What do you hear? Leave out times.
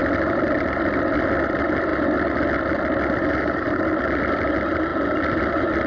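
Steady road noise while cycling beside a busy road.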